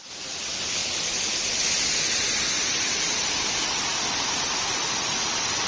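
Waterfall: a steady rush of falling water. It cuts out briefly just after the start and swells back within about a second.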